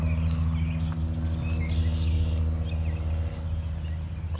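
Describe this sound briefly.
Black Labrador chewing and crunching a frozen bluegill, with scattered sharp clicks of teeth on frozen flesh and bone.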